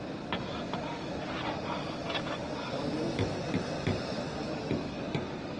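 Chopped liver frying and sizzling on a large flat tawa griddle, with a metal spatula tapping and scraping against the hot metal in irregular sharp clicks, one or two a second. A couple of heavier knocks come around the middle.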